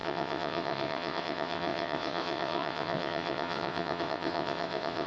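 A machine at a milk tea counter running with a loud, fast, even rhythmic pulsing of about nine beats a second over a steady hum.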